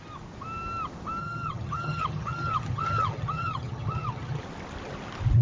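A bird calls a run of about eight short, arched notes, each about half a second apart, over a steady wash of noise that fades in. Near the end a deep rumble swells in and becomes the loudest sound.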